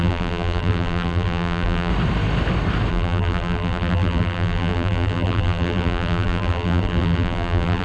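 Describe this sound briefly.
BMW R1200GS Adventure's boxer-twin engine droning steadily while riding, with loud wind noise on the GoPro microphone.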